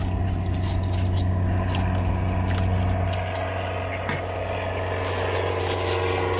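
A man biting into and chewing a thick burger, with many small wet mouth clicks and one sharper click about halfway through, over a steady low hum in a car cabin.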